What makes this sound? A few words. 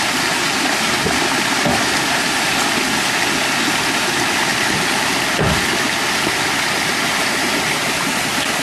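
water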